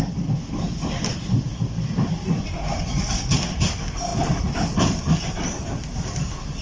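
A Docklands Light Railway B07 Stock light-rail train running along the track, heard from inside the carriage: a steady low rumble of wheels on rail with occasional sharp clicks, several of them about halfway through.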